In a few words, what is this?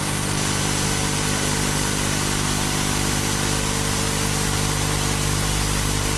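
hum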